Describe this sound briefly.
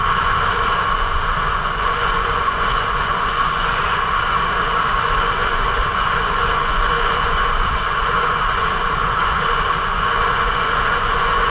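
Steady rolling noise from a bicycle riding at an even speed on a paved path, with wind buffeting the microphone in an irregular low rumble.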